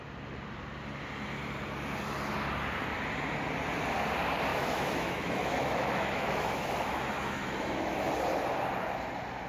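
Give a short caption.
Vehicles passing on a wet road.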